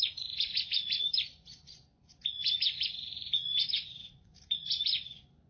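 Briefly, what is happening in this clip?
Prenjak (prinia) songbirds singing in a duel.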